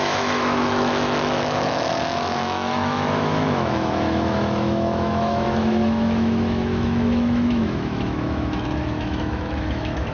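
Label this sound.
race car engine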